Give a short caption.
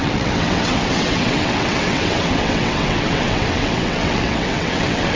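Steady rushing background noise of a large fish-market hall, with a few faint clicks and knocks.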